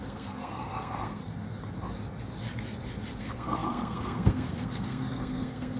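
Handheld whiteboard eraser wiping dry-erase marker off a whiteboard: faint rubbing strokes in two short spells, one near the start and one about three and a half seconds in, with a light tap between them.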